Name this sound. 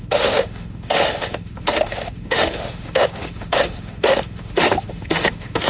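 scraping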